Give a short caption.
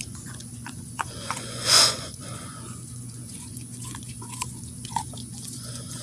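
An old dog chewing raw rabbit, including bone, with worn-down teeth, so she chews slowly. Irregular wet clicks and crunches, with a few louder ones scattered through.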